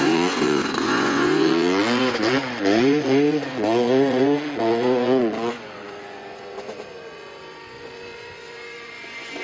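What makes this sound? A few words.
motorcycle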